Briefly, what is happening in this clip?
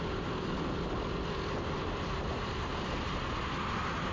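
Motorcycle engine running steadily at cruising speed, with continuous wind and road noise from riding.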